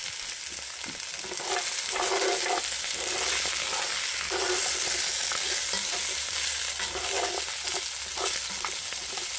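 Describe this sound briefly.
Oxtail, marrow bones and vegetables sizzling as they sear hard in a pot, the browning stage of a beef stock, with scattered short clicks.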